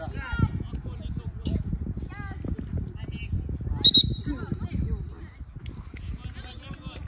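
Young players and spectators calling and shouting across a football pitch over a low rumble of wind on the microphone. About three and a half seconds in there is a sharp referee's whistle blast that holds for about a second, the loudest sound here.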